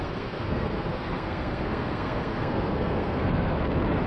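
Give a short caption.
Steady rushing noise from the onboard camera of a large-scale model aircraft in flight, airflow buffeting the microphone, with a faint steady tone underneath.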